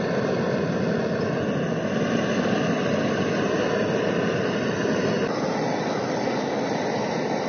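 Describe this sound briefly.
A machine running steadily with a loud, even whirring noise.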